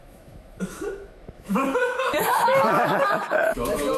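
Voices of young men laughing and exclaiming in a loud burst that starts about two seconds in and lasts roughly two seconds, after a quieter start.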